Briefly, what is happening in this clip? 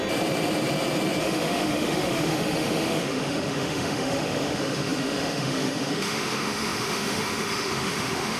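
AH-64 Apache attack helicopter running on the ground, its turbine engines and turning rotor making a steady noise that changes character at each cut in the footage.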